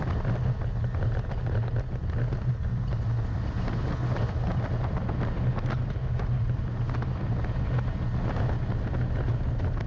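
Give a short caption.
Outboard motor on a small Carolina Skiff running at speed.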